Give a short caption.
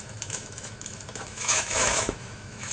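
Knocks and clatter of a cling-wrapped glass mixing bowl and other things being handled on a stainless steel counter.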